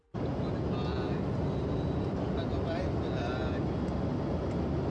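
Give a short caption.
Steady cabin noise inside a small passenger aircraft.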